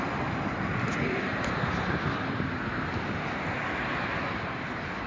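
Steady outdoor background rumble, like a distant engine, slowly getting a little quieter, with no distinct events in it.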